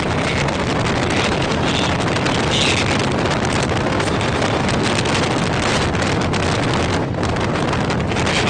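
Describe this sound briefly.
Loud, steady wind buffeting the microphone, a dense low rumble with no clear tones.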